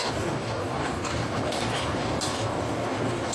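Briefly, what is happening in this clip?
Metal spoon stirring a stew in a stainless steel pan, with a dozen or so sharp clinks of the spoon against the pan at uneven intervals. Underneath runs a steady hiss from the simmering sauce.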